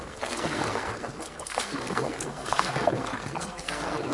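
Kayak paddle dipping into river water: irregular small splashes and drips.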